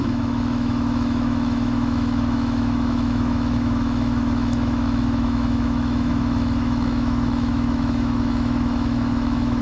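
Rheem heat pump outdoor unit running steadily: the compressor and condenser fan give a constant low hum over fan noise. The superheat is near zero, so liquid refrigerant is flooding back to the compressor, from a system the technician thinks is overcharged.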